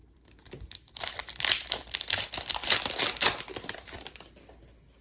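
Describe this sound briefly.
Foil wrapper of a 2022-23 SP Authentic hockey card pack being torn open and crinkled.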